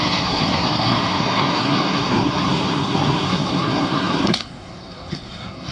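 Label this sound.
blowtorch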